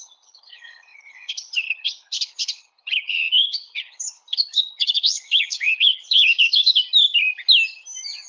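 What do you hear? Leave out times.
Small songbirds singing a dense, varied medley of fast high chirps, trills and buzzy rattling phrases.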